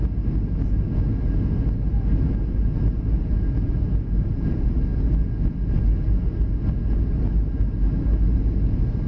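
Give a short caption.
Steady roar of engine and airflow noise inside a Boeing 737's passenger cabin during its descent to land.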